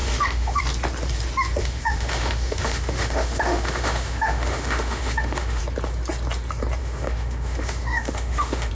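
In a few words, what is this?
puppy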